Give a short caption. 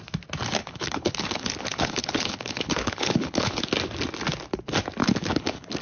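Crinkling of a share-size M&M's plastic candy wrapper as it is handled and torn open along its serrated edge.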